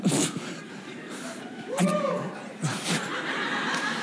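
Scattered laughter and voices from a congregation in a lull between words: a short laugh near the start, then a sharp tap about two seconds in followed by a single brief vocal call that rises and falls in pitch.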